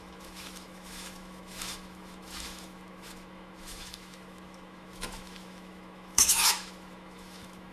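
Metal tongs tossing leafy salad in a stainless steel bowl: soft rustling, scraping strokes repeat every second or less, with one much louder clatter of metal on the bowl about six seconds in. A steady low hum runs underneath.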